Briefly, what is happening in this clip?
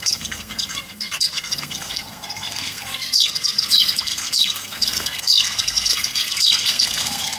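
Small flock of zebra finches chirping.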